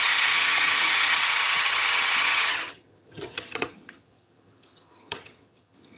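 Vitek VT-2216 electric manicure handpiece motor whirring steadily at its lowest speed setting, then stopping suddenly about two and a half seconds in. A few faint clicks follow.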